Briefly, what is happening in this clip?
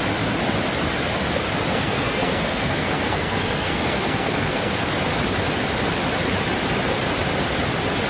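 Steady rushing of a small waterfall and fast mountain-stream water pouring over rocks into a pool.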